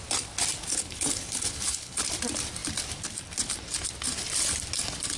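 Small red-handled pruning shears snipping twigs and leaves off a bonsai shrub: an irregular run of quick, sharp clicks and snips, mixed with leaves rustling under the hand.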